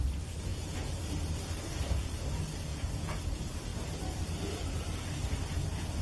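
Freight wagons loaded with eucalyptus logs rolling past, a steady low rumble of wheels on rail with a few faint clacks, over the hiss of heavy rain.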